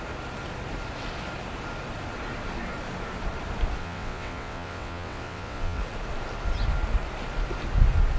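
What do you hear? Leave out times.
AV-8B Harrier's Rolls-Royce Pegasus turbofan running at low power as the jet taxis, a steady high whine over a low rumble.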